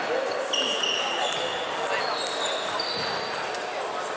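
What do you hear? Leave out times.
Table tennis balls ticking off bats and tables, many short hits at irregular times from several tables, in a large echoing sports hall over a background of chatter.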